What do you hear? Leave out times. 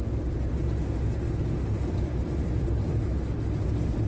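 Steady low rumble of road noise from a car driving at highway speed on a snow-covered road, heard from inside the cabin.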